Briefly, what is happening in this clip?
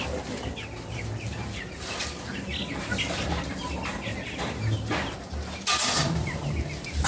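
Flock of chickens clucking and calling continuously, with a shovel scraping and scooping old manure litter off the floor.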